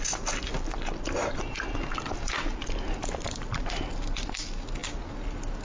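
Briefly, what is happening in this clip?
Close-miked eating of a large red shrimp: biting, crunching and chewing through shell and head, with many small crackles and several louder, longer bursts.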